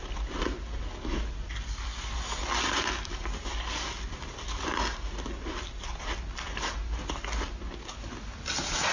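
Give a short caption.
Bites into powdery shaved ice, squeaky and crunchy, in quick irregular bursts one after another.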